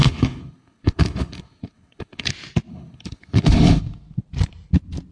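Cardboard parcel wrapped in packing tape being pulled and torn open by hand: irregular crackling rips and crinkles in short bursts, the loudest about three and a half seconds in.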